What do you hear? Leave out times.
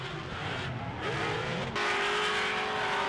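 Several drift cars sliding in close tandem, their engines revving hard and wavering up and down in pitch over the continuous screech of spinning tyres. The mix changes abruptly a few times.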